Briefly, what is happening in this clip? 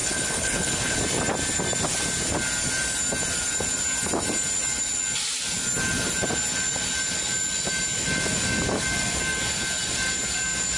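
Loaded coal train cars rolling past: a steady rumble of steel wheels on rail, broken by repeated clicks and clacks as the wheels cross rail joints.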